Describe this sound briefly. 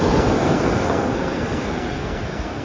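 Ocean waves breaking and washing up on a beach, the surf rising and falling in slow swells.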